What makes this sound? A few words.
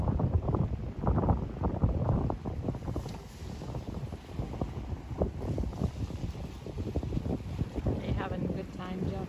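wind and waves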